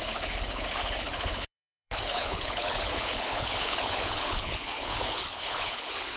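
Mahindra tractor's diesel engine running as it wades through floodwater, with water rushing and sloshing around it. A short gap of silence about one and a half seconds in.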